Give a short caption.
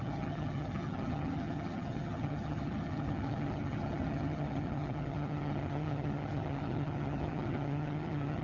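Maxxi Bimo 110 Plus rice combine harvester running steadily while it cuts and threshes rice: a constant, loud low engine drone with the machinery's hum over it.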